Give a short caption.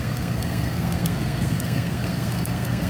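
Campfire burning in a metal fire ring: a steady low rumble of flames with scattered sharp crackles and pops from the burning wood.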